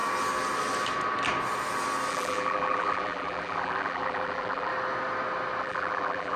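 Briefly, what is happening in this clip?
Steady hum of running machinery holding a few constant whining tones.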